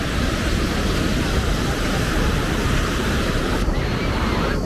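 Ocean surf breaking and washing up a sandy shore, with wind rumbling on the microphone.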